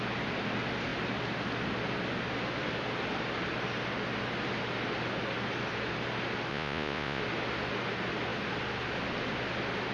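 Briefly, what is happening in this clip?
Steady rushing of water from aquarium filtration in a fish room full of tanks, with a low steady hum underneath.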